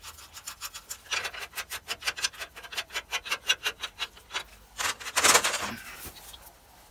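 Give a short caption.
Metal parts and hand tools clicking and scraping as a truck battery's hold-down clamp and terminal are fastened. Runs of quick ticks and knocks.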